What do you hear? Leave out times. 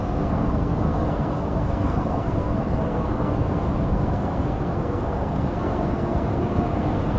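Steady rush of wind and water with a faint, even motor hum underneath, from boats running on open water.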